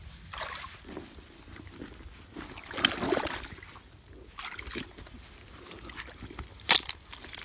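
Rustling of rice stalks and wet squelching of mud as someone digs by hand into a mud hole, in irregular bursts, the loudest about two and a half seconds in, with a sharp click about six and a half seconds in.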